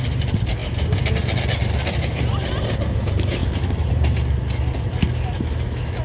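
Youth soccer practice ambience: a steady low rumble with faint children's voices, and a sharp thud of a soccer ball being kicked on artificial turf near the end.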